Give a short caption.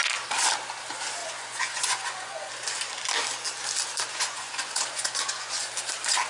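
A small packet being handled and torn open by hand: rustling, crinkling and small clicks.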